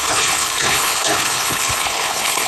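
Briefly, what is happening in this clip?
Beaten eggs sizzling in oil on a hot 17-inch Blackstone griddle, with a steady hiss throughout. A metal spatula scrapes and taps the steel plate in short clusters as the egg is spread and folded into an omelet.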